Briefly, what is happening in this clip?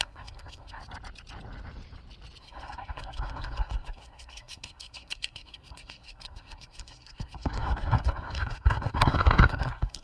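Small brush scratching and scrubbing across a PlayStation 3 Slim power supply circuit board in many quick light strokes.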